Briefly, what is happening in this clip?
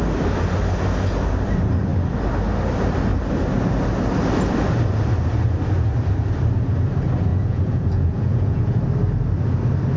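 River tour boat's engine running steadily under way, a low drone.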